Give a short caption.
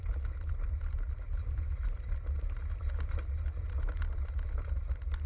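Continuous low rumble and buffeting from a camera mounted on a moving six-dog racing cart, with frequent sharp rattling clicks from the rig jolting over the ground.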